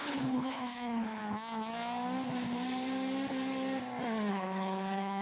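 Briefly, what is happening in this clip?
Honda Civic rally car's four-cylinder engine driven hard at high revs, climbing in pitch through each gear and dropping back at the shifts.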